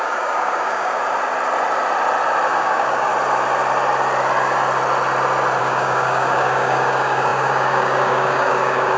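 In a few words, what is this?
tractor engine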